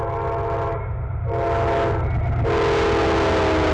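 Diesel freight locomotive's multi-chime air horn, several notes sounding together, blown in three blasts: two shorter ones, then a long one that is still sounding at the end. A steady low rumble runs underneath.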